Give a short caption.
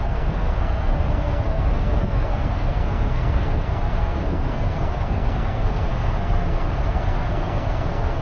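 Steady rushing water and low rumble of an inner tube sliding fast down an enclosed water slide tunnel, with wind buffeting the microphone.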